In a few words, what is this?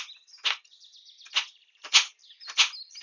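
knife chopping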